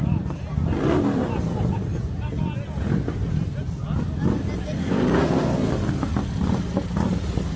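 Crowd chatter over a steady low rumble of motorcycle engines running.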